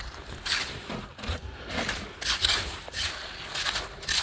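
A small metal hand rake scraping and digging into wet sandy mud, with a rubber-gloved hand turning the sand over to dig for Manila clams. The strokes come about one or two a second, each a short gritty scrape.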